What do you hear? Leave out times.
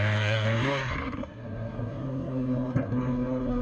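Ferrari FF's V12 through a Tubi Style valved exhaust, recorded at the tailpipes while driving: the engine note climbs and drops back at each gear change, several times over.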